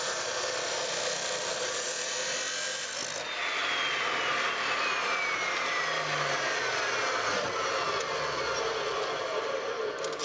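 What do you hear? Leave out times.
Abrasive chop saw cutting through 1095 high-carbon steel bar stock: a steady, harsh grinding hiss over the motor's whine.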